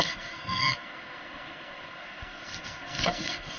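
A large cleaver-style knife cutting through an orange's peel and knocking on a wooden cutting board: two sharp knocks close together near the start and a louder one near the end, with a short squeak about half a second in.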